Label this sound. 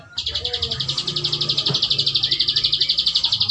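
songbird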